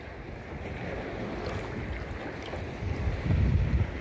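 Water sloshing and splashing against the kayak's side as a fish is held in the water by hand and released. Low wind buffeting on the microphone near the end.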